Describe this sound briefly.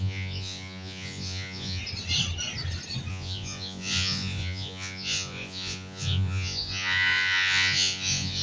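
Small birds chirping and tweeting throughout, with three louder, rougher bird calls standing out.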